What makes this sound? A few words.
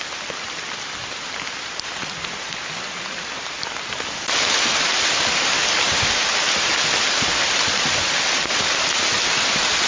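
rain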